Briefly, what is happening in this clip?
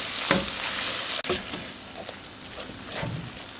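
Nylon potato masher mashing cauliflower in a hot nonstick pan.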